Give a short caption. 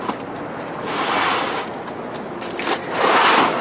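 Rustling and scraping of plastic in three swells.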